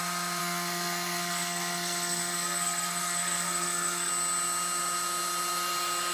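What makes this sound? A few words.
router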